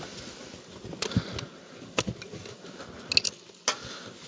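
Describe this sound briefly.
Scattered light knocks and clinks as a sheet-metal-covered lid is set on a wooden beehive box and pressed down, over a faint rustle of handling.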